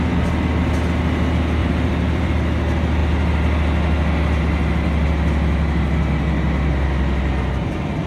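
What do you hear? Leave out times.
Scania L113CRL city bus heard from inside the passenger cabin while driving: its rear-mounted engine gives a steady low drone under road noise.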